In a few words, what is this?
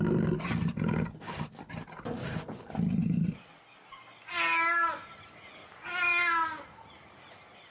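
animal calls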